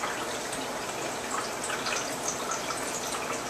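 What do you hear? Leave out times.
Aquarium water trickling and dripping steadily: a constant bed of small splashes and droplets.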